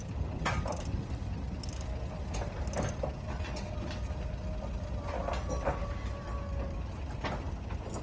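Toro golf course tractor's engine running at low speed as it drives slowly forward, with scattered clicks from the gravel under its tyres.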